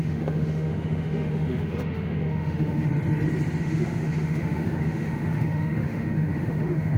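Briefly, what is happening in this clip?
Claas tractor's diesel engine running steadily under load, heard from inside the cab while it pulls a rake windrowing wheat straw.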